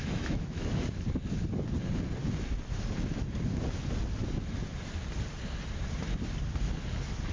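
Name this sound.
wind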